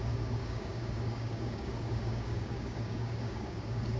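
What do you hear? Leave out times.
Steady low hum over an even background noise.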